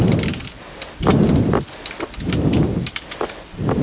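Computer keyboard being typed on: quiet, uneven runs of key clicks with soft thuds as keys bottom out.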